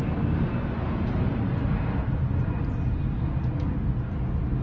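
A steady low rumble, with a few faint sharp clicks as a dog gnaws a piece of frozen deer carcass, teeth on meat and bone.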